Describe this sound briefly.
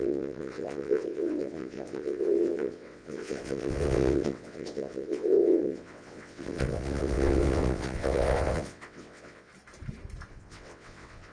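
A group of domestic pigeons cooing, many low coos overlapping almost without pause.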